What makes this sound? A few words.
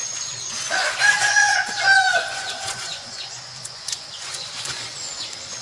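rooster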